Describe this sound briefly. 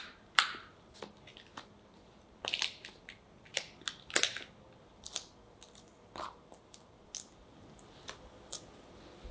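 Scattered light taps, clicks and rustles of hands at work: a metal heart-shaped cookie cutter cutting firm cocoa and condensed-milk dough, and cut chocolate hearts being handled and set down on a baking sheet.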